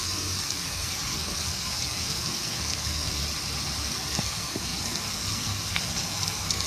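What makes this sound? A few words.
water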